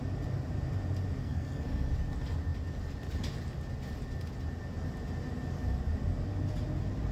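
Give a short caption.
Interior of a Scania L94UB bus under way: the engine and driveline drone low and steady, with a few sharp knocks and rattles spread through.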